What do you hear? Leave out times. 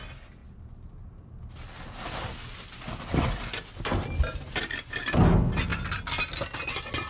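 Rummaging through a dumpster full of trash: plastic bags, bubble wrap and packaging rustling and crinkling, with hard items clinking and knocking.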